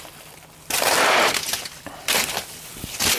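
Aluminium foil crinkling and crackling as it is pulled open and crumpled by hand. A loud burst of rustle comes about half a second in, followed by scattered sharp crackles.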